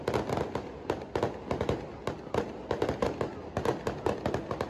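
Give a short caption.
Fireworks and firecrackers going off without a break: a dense, rapid barrage of sharp bangs and crackles, with louder bursts scattered through it.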